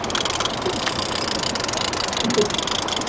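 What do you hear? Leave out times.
Fishing reel being cranked as an angler reels in a snagged paddlefish.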